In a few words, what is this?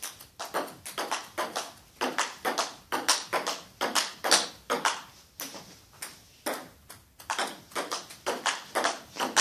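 table tennis ball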